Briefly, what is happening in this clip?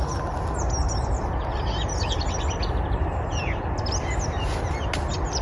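Small birds chirping and singing in short, scattered calls over a steady low rumble.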